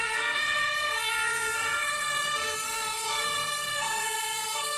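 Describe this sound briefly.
German fire engines' two-tone sirens (Martinshorn) sounding from several vehicles at once, their high-low alternations overlapping out of step as the fire brigade convoy passes on an emergency run.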